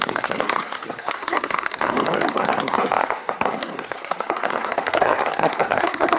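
Several paintball markers firing rapidly at once, a dense, continuous crackle of many shots a second, with voices shouting underneath.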